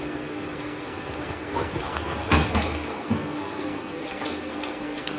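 Labrador puppy jumping down off a bed onto a tiled floor: a loud thump about two and a half seconds in and a smaller one just after, then light clicks of its claws on the tiles as it trots off.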